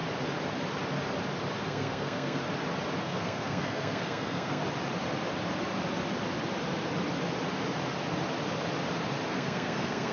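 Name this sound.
rushing water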